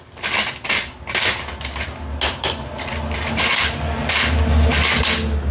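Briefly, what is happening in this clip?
A plastic toy gumball machine being handled: a long run of sharp clicks and knocks.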